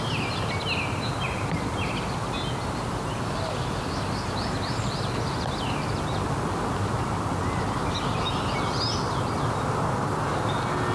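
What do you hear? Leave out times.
Birds calling in short, high chirps and quick note series.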